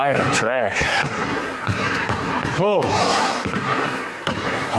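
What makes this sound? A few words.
basketball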